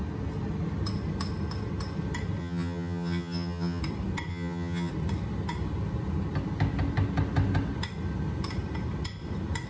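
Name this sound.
spatula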